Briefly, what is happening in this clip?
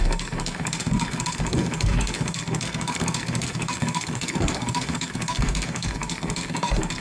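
Homemade Stirling engine running.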